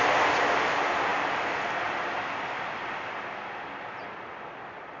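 Keisei Skyliner AE-series train passing on an elevated viaduct, its rushing rail noise fading steadily as the train draws away.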